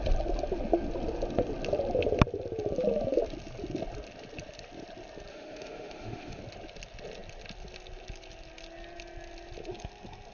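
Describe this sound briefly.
Underwater sound picked up by a diving camera.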